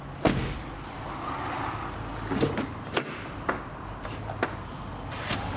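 BMW 218 Active Tourer door being opened: a sharp latch click about half a second in, then several lighter clicks and knocks, over a steady low hum.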